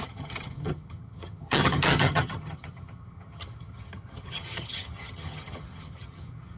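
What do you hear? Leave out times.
Unpacking a wooden shipping crate: scattered knocks and clicks of handling.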